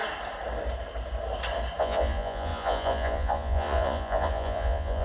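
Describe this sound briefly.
Ice hockey skates scraping and sticks clacking on the ice in a scramble around the goal, heard as a run of short sharp scrapes and knocks over a steady low rumble.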